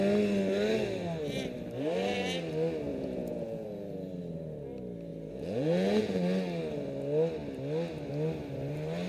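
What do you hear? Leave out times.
Snowmobile engine idling.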